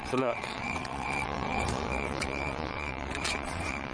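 Fleece blanket rustling as it is spread over the folded-down car seats, with a high beep repeating evenly a few times a second and a couple of sharp clicks partway through.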